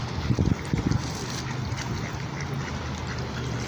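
Mallard ducks on a pond quacking briefly, two short low calls about half a second and a second in, over a steady low background rumble.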